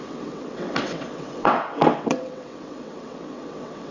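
A few sharp knocks of kitchen things set down on a counter: a light one about a second in, two loud ones close together a little after halfway, and a softer last one that leaves a short ring.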